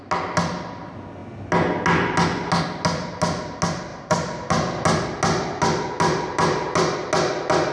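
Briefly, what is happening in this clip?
Hammer blows driving wedged, tapered round tenons of sugar maple Windsor chair legs into an eastern white pine seat, each blow ringing briefly.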